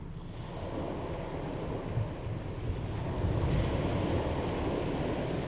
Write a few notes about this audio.
Situated right by the waters edge by rocky tide defences as the tide comes in. Lom Mikrousi microphones, Sound Devices Mix Pre 6ii recorder.